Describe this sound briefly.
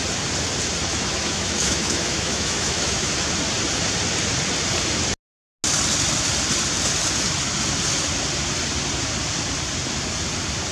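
Steady, even outdoor background hiss with no animal calls standing out.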